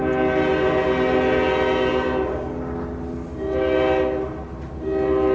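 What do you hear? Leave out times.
Diesel locomotive's multi-chime air horn, most likely on the approaching EMD GP9, sounding three blasts: a long one, a short one and a final long one. Beneath it a diesel engine idles with a steady low rumble.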